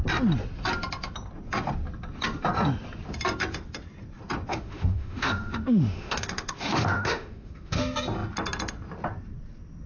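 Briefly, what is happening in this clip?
A socket ratchet clicking in quick bursts as it is worked back and forth on a large, stubborn nut on an old disc harrow, with a few short falling squeaks.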